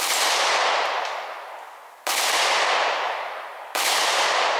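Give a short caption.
Three slow, deliberate shots from a 9mm pistol.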